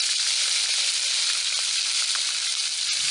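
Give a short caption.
Small fish deep-frying in hot oil in a wok: a steady sizzle with fine crackles and pops, slowly softening as the frying settles.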